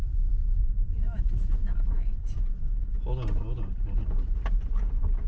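Steady low rumble of an electric SUV's tyres rolling over rutted, muddy dirt, heard from inside the cabin, with a few sharp ticks.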